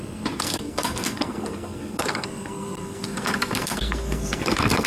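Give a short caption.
Plastic bags of wheat flour crinkling and rustling as they are handled and poured from, with scattered clicks and light knocks of kitchen things.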